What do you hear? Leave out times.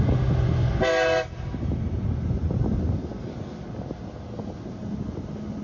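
TasRail freight train passing close by, its diesel locomotives and rolling wagons making a continuous rumble that builds as they come level.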